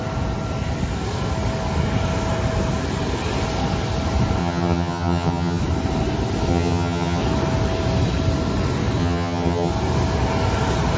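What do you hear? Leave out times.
Jet aircraft running steadily: a constant rushing noise with a steady high whine.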